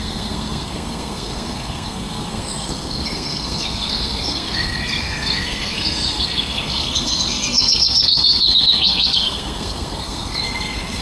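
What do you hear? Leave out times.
Songbirds chirping and warbling.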